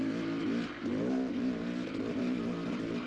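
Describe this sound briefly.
Off-road racing motorcycle engine under hard throttle, revving up and dropping back again and again.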